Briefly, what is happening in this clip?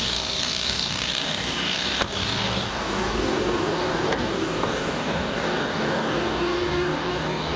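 Motor vehicle engine running with a steady hum.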